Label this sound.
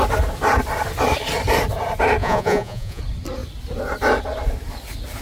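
dog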